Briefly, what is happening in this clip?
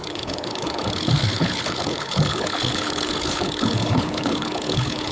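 Spinning reel working under the heavy load of a hooked fish: a steady mechanical whir of its gears, with short clicks through it.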